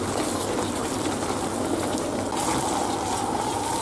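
Thick mushroom cream sauce simmering in a frying pan, a faint steady bubbling hiss, while a wooden spoon stirs it with a few faint clicks against the pan.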